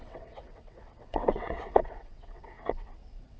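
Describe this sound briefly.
Freshly drilled steel plates being handled: a handful of metal knocks and scrapes.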